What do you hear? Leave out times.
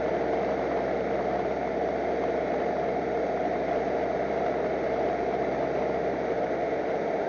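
Cockpit noise of a light single-engine propeller aircraft landing.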